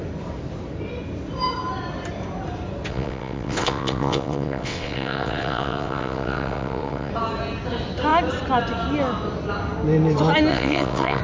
Gesundbrunnen, Berlin, Deutschland - Gesundbrunnen, Berlin - Debate at the ticket vending machine
Two girls and a guy at the ticket vending machine on a station platform, trying to figure out what option is the right one for a 1-day ticket ("Tageskarte"). [I used the Hi-MD-recorder Sony MZ-NH900 with external microphone Beyerdynamic MCE 82]
Berlin, Germany